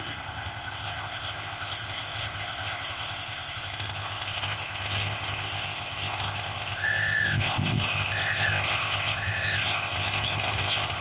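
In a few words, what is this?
tractor engine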